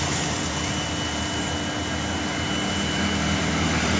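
Passenger train coaches rolling past on the track, a steady rumble with a low hum and no breaks.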